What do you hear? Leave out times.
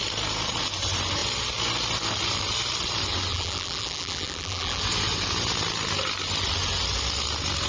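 Four-stroke brush cutter with a nylon line head running steadily at cutting speed, its engine humming under the constant hiss of the spinning line whipping through short grass.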